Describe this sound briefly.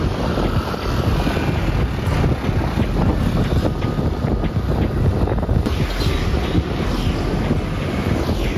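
Wind rushing and buffeting over the microphone of a rider on a moving scooter, a steady heavy rumble of wind noise.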